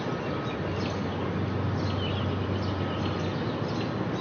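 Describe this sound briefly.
Small songbirds chirping, many short high calls scattered throughout, over a steady hiss of outdoor background noise.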